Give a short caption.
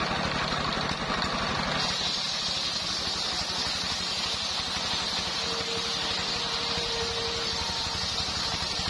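Stationary single-cylinder diesel engine running a homemade belt-driven circular saw.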